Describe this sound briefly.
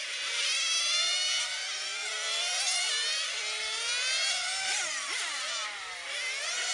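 Several 1/10-scale nitro RC touring cars racing together, their small glow engines running at high revs, pitch rising and falling over and over as each car accelerates down the straights and backs off into the corners.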